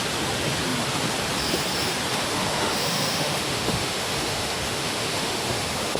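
Steady rush of a nearby stream, with a few faint footsteps on a rocky trail and a sharper click near the end.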